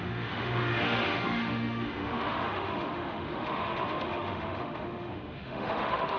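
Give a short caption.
Honda Vario 125 scooter's single-cylinder engine running with the rear wheel spinning, its CVT transmission giving a very rough, noisy sound that swells and eases a few times. The mechanic puts the roughness down to a worn pulley bearing in the CVT.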